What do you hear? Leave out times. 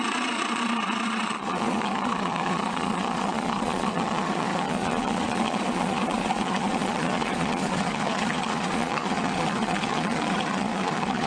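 Food processor motor running steadily while water is drizzled into flour, salt and shortening to bring dumpling dough together.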